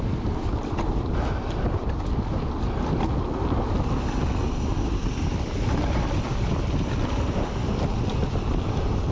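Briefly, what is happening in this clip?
Loud, steady rush of wind on an action camera's microphone, mixed with tyre and trail noise from an e-mountain bike riding a dirt trail.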